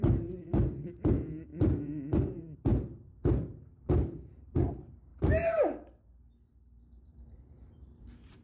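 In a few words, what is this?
thump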